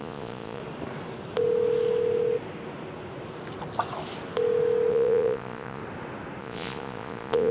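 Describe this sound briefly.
Telephone ringback tone heard through a phone's speaker.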